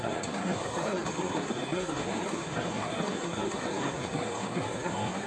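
Samsung WF0800NCE front-loading washing machine running its drum-clean cycle, the drum turning with a steady motor hum.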